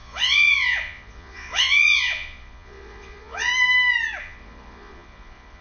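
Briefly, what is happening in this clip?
Kittens meowing: three high calls that rise and fall in pitch.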